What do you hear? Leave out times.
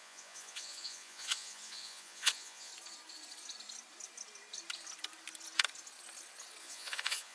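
A rag dipped in a plastic tub of dark stain and rubbed onto plywood: soft wet dabbing and scratchy wiping, with scattered clicks and taps from handling the tub.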